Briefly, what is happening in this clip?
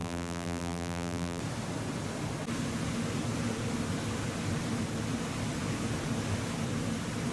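Water gushing and splashing steadily into the stone pit beneath an old water mill, a loud unbroken rush.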